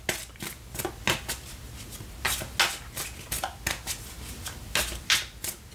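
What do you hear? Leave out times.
A deck of tarot cards being shuffled by hand.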